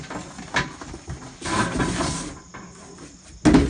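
Rummaging inside a cardboard shipping box of steel cart parts: light clicks and knocks, then a rustle of cardboard and packing paper, and a single loud knock near the end.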